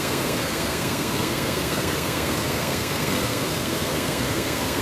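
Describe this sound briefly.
A waterfall in flood.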